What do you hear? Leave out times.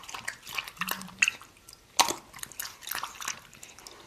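Dog eating chicken soup: wet chewing, lapping and smacking clicks.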